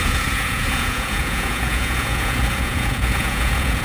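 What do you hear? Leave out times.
Motorcycle engine running at road speed, with heavy wind buffeting on the microphone.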